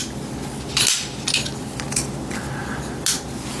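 Hinderer XM-24 frame-lock folding knife being worked by hand, its blade clicking against the detent and lock bar as it is swung shut and open. There are about six sharp clicks, irregularly spaced, two of them close together about a second in.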